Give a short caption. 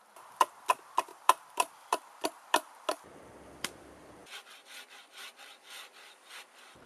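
Hand tools working a freshly peeled log: a drawknife stripping bark in quick rubbing strokes.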